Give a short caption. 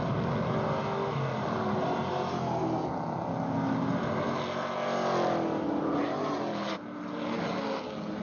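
Several cars' engines accelerating down a race-track straight and passing by. Their notes climb through the gears and drop back at each shift, with more than one car heard at once.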